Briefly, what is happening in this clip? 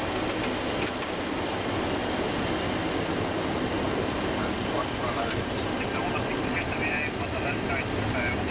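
Steady, loud noise of engines and airflow inside a Boeing 737 cockpit as the jet rolls along the ground after landing.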